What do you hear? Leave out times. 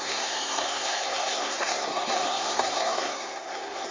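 Radio-controlled scale truck's electric motor and geared drivetrain whining under load as its tyres spin and spray sand and grit.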